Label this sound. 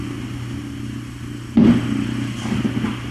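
kitten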